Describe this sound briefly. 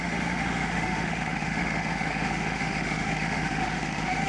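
GM 350 small-block V8 inboard marine engine idling steadily.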